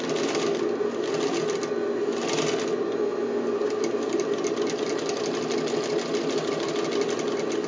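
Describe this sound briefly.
Pfaff 1245 industrial walking-foot sewing machine, driven by a clutch motor, running steadily as it stitches.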